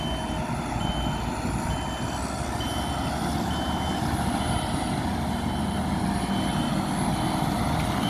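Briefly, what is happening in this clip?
Diesel engines of a motor grader and a road roller running steadily.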